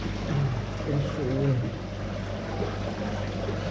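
Beach ambience: an even wash of noise like surf over a steady low hum. Indistinct voices rise briefly between about half a second and two seconds in.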